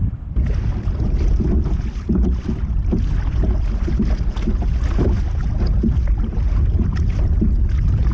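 Kayak paddle blades dipping and splashing in choppy water, roughly two strokes a second, starting about half a second in, over a steady rumble of wind buffeting the camera microphone.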